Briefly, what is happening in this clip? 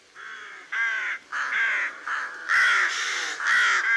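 Rook (Corvus frugilegus) cawing: a run of about a dozen caws in quick succession, the last one drawn out longer.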